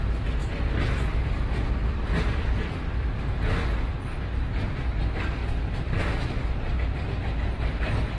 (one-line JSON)
{"title": "Taoyuan, Taiwan - Construction noise", "date": "2013-09-11 11:37:00", "description": "Construction noise, Zoom H4n+ Soundman OKM II", "latitude": "24.99", "longitude": "121.31", "altitude": "99", "timezone": "Asia/Taipei"}